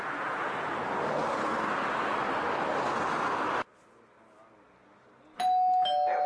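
Street traffic noise swelling as a car goes by, cutting off abruptly. After a quieter moment a click is followed by a doorbell ringing, two steady tones starting one after the other, as the bell button is pressed.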